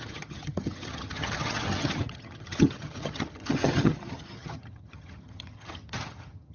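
Crumpled brown kraft packing paper crinkling and rustling as a hand digs through it in a cardboard box, with a sharp loud crackle about two and a half seconds in. It goes much quieter over the last two seconds.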